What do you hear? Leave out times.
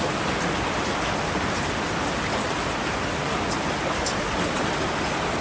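Steady rain falling, with scattered single drops ticking sharply over the hiss.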